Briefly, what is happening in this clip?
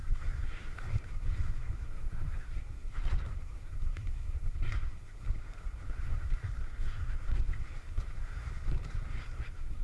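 Wind buffeting a moving action camera's microphone as the rider descends through snow, with the hiss and scrape of edges sliding on snow.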